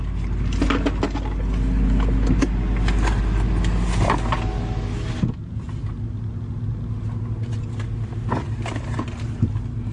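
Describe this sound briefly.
Car cabin noise: a steady low road and engine rumble with scattered light clicks and knocks.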